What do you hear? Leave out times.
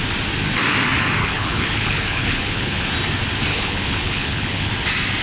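Throughfeed CNC panel drilling machine running: a steady machine and air noise with a series of short sharp clicks as it clamps and drills a cabinet panel.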